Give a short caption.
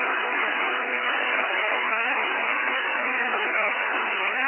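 Shortwave receiver static from a FUNcube Dongle Pro Plus software-defined radio in upper-sideband mode, tuned to a quiet stretch of the 17-metre amateur band. It is a steady hiss with no signal, cut off sharply above and below by the 200–3000 Hz sideband filter, which gives it a thin, telephone-like tone.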